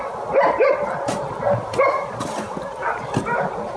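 Dogs barking in short, high-pitched yaps, several in quick succession in the first two seconds and a few fainter ones after, as food bowls are set out at feeding time.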